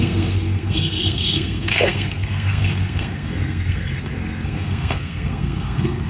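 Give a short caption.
Rustling and scraping of a cast net being lifted and dragged on grass.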